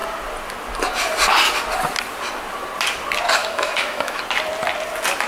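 Close-up eating sounds of Kashi GoLean Crunch cereal: crunchy chewing and a metal spoon scooping through the cereal in a plastic bowl. There is a loud rustling crunch about one and a half seconds in, then many small sharp clicks and scrapes.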